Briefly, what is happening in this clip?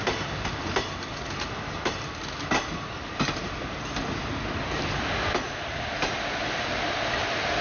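Wheels of passenger coaches clacking over rail joints as a departing train passes close by.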